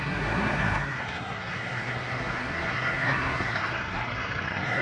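4x4 pickup truck's engine running under load as it crawls through a muddy off-road rut, heaviest in the first second, with a steady high hiss over it.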